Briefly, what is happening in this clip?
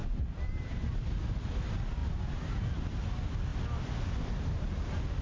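Steady wind buffeting the microphone with a heavy low rumble, over the wash of Gulf surf.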